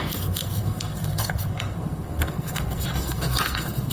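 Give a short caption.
Origami paper being creased and pressed flat by hand on a table.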